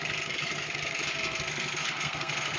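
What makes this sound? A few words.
engine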